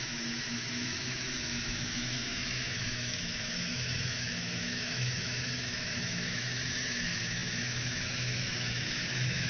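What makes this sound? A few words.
electric motor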